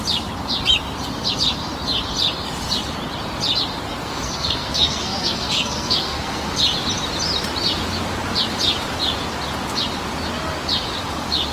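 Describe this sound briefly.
Small birds chirping continuously.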